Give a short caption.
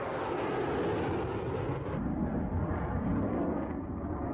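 Dassault Mirage 2000's single SNECMA M53 jet engine.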